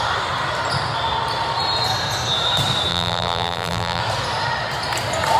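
Volleyball rally in a large, echoing sports hall: ball hits on the court and short sneaker squeaks over a steady murmur of voices from spectators and neighbouring courts.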